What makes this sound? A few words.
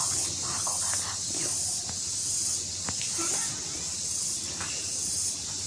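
hiss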